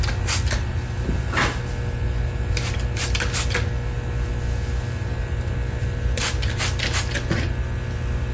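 Hand trigger spray bottle squirting soapy water onto the compressor's new fittings as a leak check: short, sharp spritzes in small clusters of two to four.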